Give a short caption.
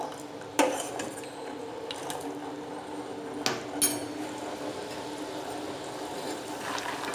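A spoon stirring sugar syrup at the boil in a metal pan, knocking against the pan several times.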